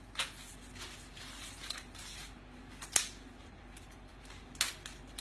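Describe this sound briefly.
Bundles of paper banknotes riffled and flicked by hand, giving irregular crisp snaps and flutters of paper, over a steady low hum.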